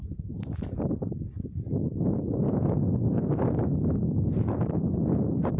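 Wind buffeting a phone's microphone in a low rumble that grows louder about one and a half seconds in, with irregular crunches and knocks from footsteps on stony dirt.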